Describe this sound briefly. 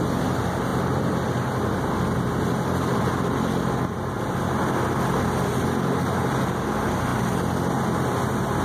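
Fishing boat underway: its engine hums steadily beneath the rushing of water churned up along the hull and in the wake, with wind on the microphone.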